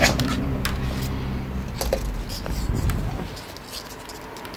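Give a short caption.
A cat moving about close to the phone: scratchy rustling and a few sharp clicks over a low steady hum.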